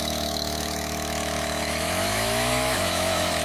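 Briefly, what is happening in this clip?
Small backpack brush-cutter engine running steadily, driving a helical tiller attachment through a flexible shaft as it digs soil.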